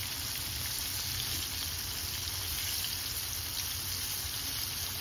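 Flour-coated whole fish deep-frying in a pan of hot oil: a steady, dense sizzle and crackle like rain. It starts just after a short gap at the beginning and stops abruptly at the end.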